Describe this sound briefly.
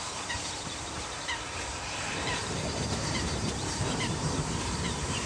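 Archive 1950s field recording of a steam train running by, with a steady clatter of wheels over rail joints and faint brief wheel squeals.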